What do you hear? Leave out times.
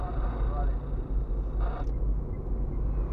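Steady low rumble of a car driving on the road, heard from inside the cabin: tyre and engine noise.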